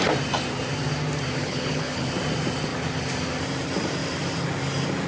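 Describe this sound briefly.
Steady machine hum, with a few faint clicks.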